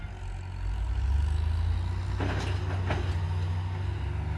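Heavy diesel engine revving up about a second in and held high under load, as the bogged, sand-loaded truck is worked free. A short hissing rush comes near the middle.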